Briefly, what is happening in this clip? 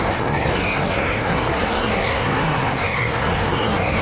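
Steady, high-pitched insect chorus.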